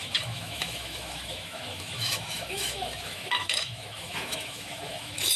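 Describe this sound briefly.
Scattered clicks, taps and knocks of hard frame parts and tools being picked up and set down on a workbench.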